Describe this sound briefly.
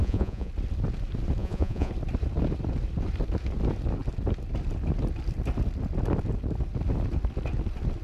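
Wind buffeting the microphone of a GoPro action camera on a moving mountain bike: a loud, steady low rumble.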